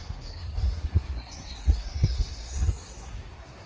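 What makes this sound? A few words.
bird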